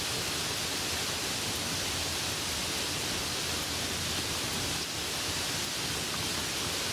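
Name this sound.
rain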